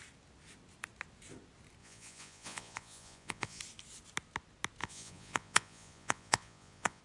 Sound effects > Objects / House appliances
Household objects for sound recognition game